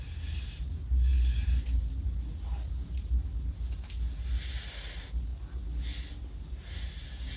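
Short puffs of breath blown through a paper straw onto wet acrylic pour paint, about five soft hissing blows, each under a second long, to push the paint into patterns. A low steady rumble runs underneath.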